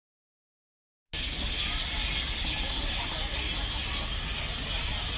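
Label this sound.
outdoor ambience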